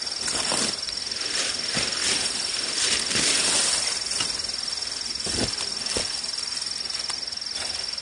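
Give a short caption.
Insects chirring in one steady high note, over scattered sharp snaps and rustles of twigs, vines and brush being cut and pulled away by hand.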